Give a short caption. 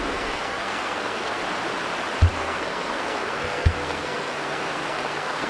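A shallow river running over a stony bed, a steady rush of water.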